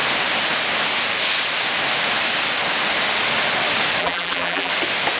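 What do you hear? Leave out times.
Fast whitewater of the Eisbach's standing surf wave rushing and churning: a loud, steady wash of water noise.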